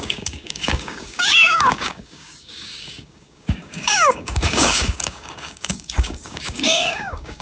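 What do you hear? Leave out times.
Kittens about five weeks old mewing repeatedly: about eight short, high, bending calls, with a few sharp knocks between them.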